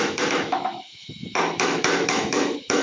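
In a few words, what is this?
hammer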